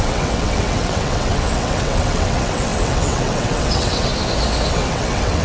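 Outdoor ambience: a steady hiss with faint, high bird chirps here and there, including a quick run of chirps about three and a half seconds in.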